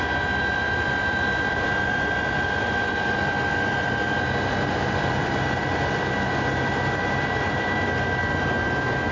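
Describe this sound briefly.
Cabin noise of an Aerospatiale SE 313B Alouette II helicopter in flight: its Turbomeca Artouste turboshaft gives a steady high whine of several fixed tones over a dense low rumble, unchanging as the helicopter banks.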